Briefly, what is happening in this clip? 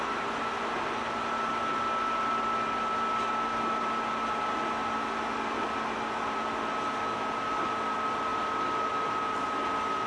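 Interior running noise of a JR 205 series 600 subseries electric train: a steady rumble and hiss with a high whine that sinks very slowly in pitch.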